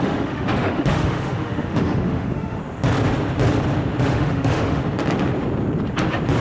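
Aerial firework shells bursting in a professional display: a loud run of sharp bangs about twice a second, each one echoing, over a continuous low rumble.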